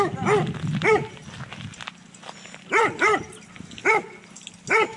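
German Shorthaired Pointer barking: a quick run of barks in the first second, a pause, then single barks about a second apart. It is a play bark, which the owner reads as "chase me".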